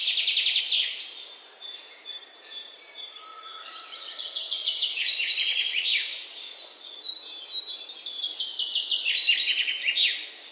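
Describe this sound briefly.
Birdsong.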